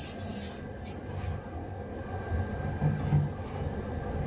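Tomato and coconut-milk sauce heating in a stainless steel wok, giving a soft hiss and sizzle as it comes to the boil, with brief louder hisses about half a second in and near the end.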